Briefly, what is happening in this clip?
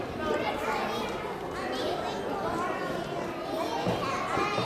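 Audience chatter in a large hall: many people, children among them, talking at once.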